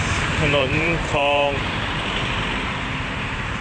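Steady street traffic noise from vehicle engines, with a man speaking in Thai over it twice.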